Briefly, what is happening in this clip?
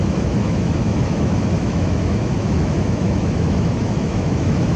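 Minivan driving at highway speed: steady road and wind noise, a low rumble with a hiss over it.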